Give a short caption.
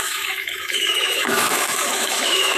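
Curry spice paste sizzling in hot oil in a steel wok over a gas burner, a steady hiss as it fries until the oil separates.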